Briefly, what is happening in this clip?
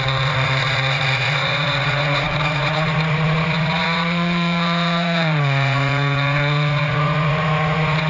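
Electric motor and propeller of a Multiplex Xeno RC flying wing, heard from a camera mounted on the plane.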